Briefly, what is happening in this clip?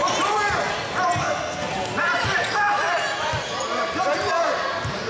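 Basketballs bouncing on a hardwood gym floor during a game, over a steady mix of many voices from players, coaches and spectators calling out in a large gym.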